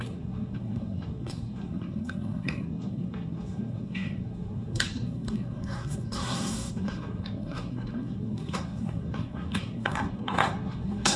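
Close-miked chewing and wet mouth sounds of a person eating spoonfuls of rice and taquitos, with many small clicks and a louder crunch about six seconds in, over a steady low hum.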